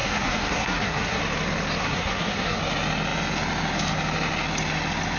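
A backhoe loader's Kirloskar diesel engine running steadily at low revs as the machine drives slowly along a gravel track.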